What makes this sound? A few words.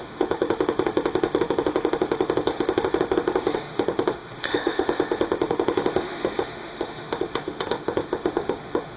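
push button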